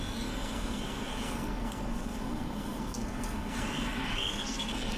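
Quick 861DW hot air rework station blowing a steady hiss of hot air at high airflow over a phone logic board. A faint, wavering high whine joins about three and a half seconds in.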